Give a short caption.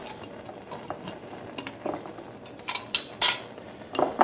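Glass mason jar with a metal screw lid being handled: small clicks and scrapes as the lid is worked.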